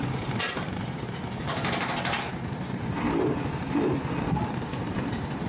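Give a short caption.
Stick-welding arc on a steel air tank seam, crackling and hissing in uneven bursts as the electrode burns.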